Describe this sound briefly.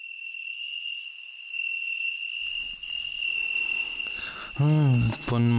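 Steady, high cricket-like trill that fades in and slowly grows louder.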